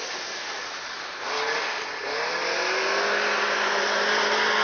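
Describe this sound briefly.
Rally car engines at high revs on a snow stage, pitch climbing as each car accelerates through the gears.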